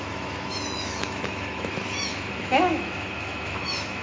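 A young kitten gives one short meow, rising then falling in pitch, near the end. Thin, high chirps sound a few times before it.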